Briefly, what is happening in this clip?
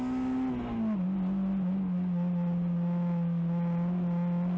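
Honda Integra DC2's B18C2 four-cylinder engine with a B16A2 head, heard from inside the cabin, running loud and steady under way.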